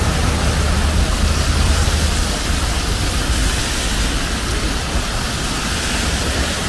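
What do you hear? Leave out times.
Steady rain and wind noise on a wet city street.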